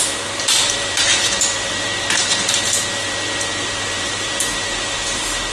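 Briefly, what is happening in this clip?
Irregular clusters of small sharp clicks and taps as a screwdriver works screws out of a Dell Vostro 3550 laptop's plastic bottom case. Underneath runs a steady faint hum with a thin high tone.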